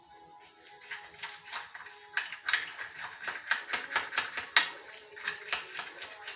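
Metal spoon stirring a thick lemon icing in a small cup, clicking rapidly against the cup's sides, several clicks a second from about a second in.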